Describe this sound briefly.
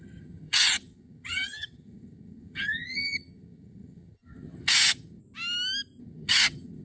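Ashy drongo calling. It gives loud, harsh single notes that alternate with quick phrases of whistled notes, each phrase climbing to an upward slur.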